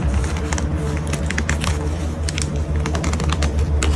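Small, irregular metal clicks and ticks from a steel prying tool and the knife's parts, as a blade of an Ulster camping knife is levered against its backspring. A steady low hum runs underneath.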